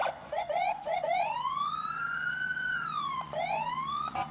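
Police car siren, loud: a fast pulsing tone at the start gives way to a slow wail rising and falling in pitch, with two siren tones crossing each other, then a choppy pulsing pattern returns near the end.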